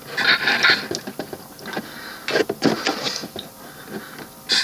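Plastic parts of a transforming toy robot figure being handled and fitted together: soft rustling with a few sharp clicks and snaps, the clearest of them a little past the middle.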